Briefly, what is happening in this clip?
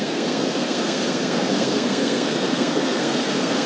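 Ocean surf breaking on a sandy shore in a steady, unbroken wash of noise, with wind blowing over it.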